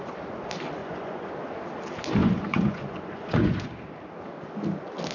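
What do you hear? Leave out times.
A wooden box shelter being carried and set down: a series of hollow wooden knocks and thuds.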